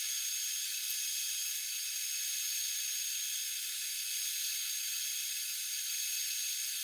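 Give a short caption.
Metal lathe running while an insert tool turns a small steel pin, a steady machine drone with steady tones.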